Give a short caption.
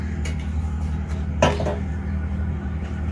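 Steady low hum of a motor-driven potter's wheel spinning while green bands are brushed onto a clay pot lid, with a few sharp knocks.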